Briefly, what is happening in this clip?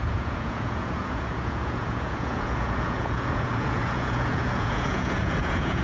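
Outdoor ambience: wind buffeting the microphone in gusts over a steady low hum of engines or traffic.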